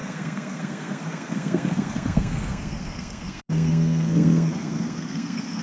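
Wind buffeting the camera's microphone, a gusting low rumble, cut off by a brief dropout a little over three seconds in, after which a short steady hum sits over the rumble.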